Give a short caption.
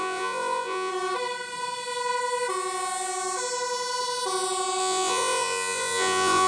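Dutch fire engine's two-tone siren sounding, alternating between a high and a low note.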